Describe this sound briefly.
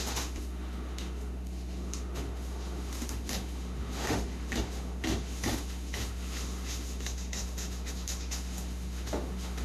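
Fillet knife cutting and scraping through a fish on a wooden plywood table: scattered clicks, taps and scrapes of blade and fish against the board.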